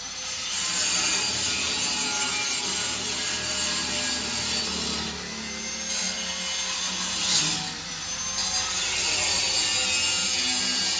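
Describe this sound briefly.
Electric angle grinder cutting and grinding steel pipe, a harsh continuous grinding hiss.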